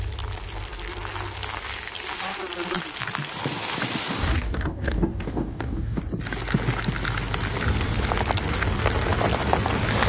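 Dense crackling, pattering noise full of small clicks, like rain on a surface, over a low hum. The high hiss thins out for over a second about four and a half seconds in.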